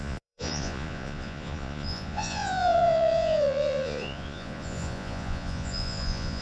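An animal's single long whining call, about two seconds long, sliding steadily down in pitch, with a few faint, short, high whistles around it.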